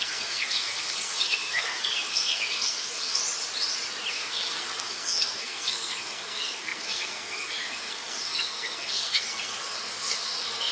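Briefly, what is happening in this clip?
Graphite pencil scratching on paper in runs of quick short strokes as an eye is shaded and its lashes drawn, over a steady high-pitched pulsing buzz.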